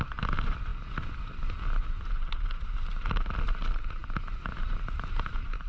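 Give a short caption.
Mountain bike ridden over a rough dirt trail: a steady, dense crackle and rattle of tyres and bike over the ground, with a low rumble underneath.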